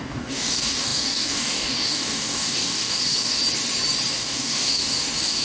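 Heavy CNC lathe turning an alloy cast-steel coupling, with steady machining noise. A high steady whine and hiss come in sharply about half a second in and hold.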